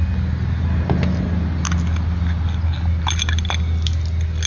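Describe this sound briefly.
Light metal clicks and clinks as screws come out of a submersible well pump motor's metal butt cap and the cap is pulled off.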